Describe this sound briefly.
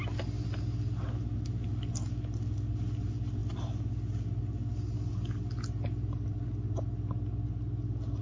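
Pomeranian mother licking and chewing at her newborn puppy.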